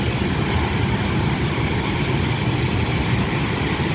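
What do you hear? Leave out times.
Freight train of open-top wagons rolling past, a steady, unbroken noise of wheels running on the rails.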